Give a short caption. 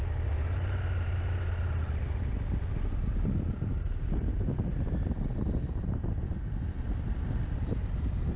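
Husqvarna Norden 901 adventure motorcycle's parallel-twin engine running at low speed with a steady low note that rises and falls slightly, on a rough dirt trail, with frequent short knocks and rattles.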